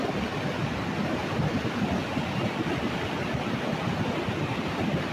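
Swollen, muddy Ciliwung river in flood rushing past in a steady, heavy wash of water noise, easing off slightly near the end.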